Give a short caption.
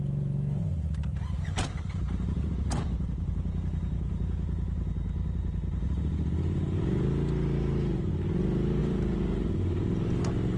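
Polaris RZR side-by-side's engine working under load as it crawls up a rocky trail towing a disabled machine, revving up and falling back again and again.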